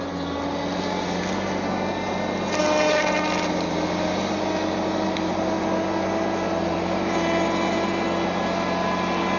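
Tigercat 870C feller buncher's engine and hydraulics running steadily under load, with a hum and a whine that rise slowly in pitch; a brief rush of noise about two and a half seconds in.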